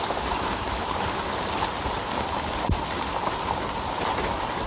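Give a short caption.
Steady rain falling.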